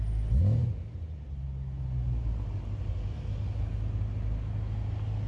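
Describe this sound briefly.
Performance car exhausts as several cars accelerate away in turn, the engine note climbing with the revs.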